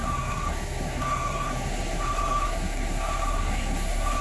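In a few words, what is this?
road roller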